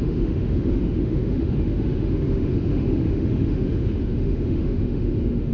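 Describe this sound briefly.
Boeing 737-700 cabin noise heard over the wing: a steady loud rumble of its CFM56 engines and airflow.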